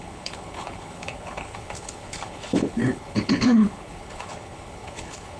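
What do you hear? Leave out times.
Light clicks and taps of seashells being handled and set onto a canvas.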